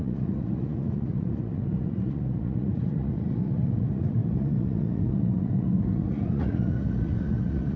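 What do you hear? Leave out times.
Airbus A320-family airliner's turbofan engines heard from inside the cabin, a steady rumble with a whine.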